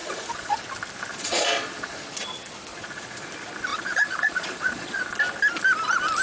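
Pembroke Welsh Corgi puppies whimpering in a run of short, high squeaks from about three and a half seconds in, after a brief rustle about one and a half seconds in.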